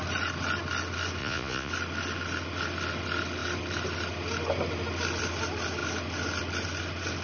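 Repeated metallic scraping and clicking as the heavy sprocket hub of a Komatsu bulldozer final drive is worked onto its housing, over a steady low hum.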